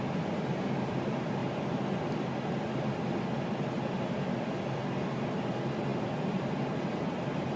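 Steady, even cockpit noise of an Airbus airliner's flight deck on short final approach, around 400 to 500 feet: a constant rush of airflow and ventilation with the engines at approach power, with no distinct events.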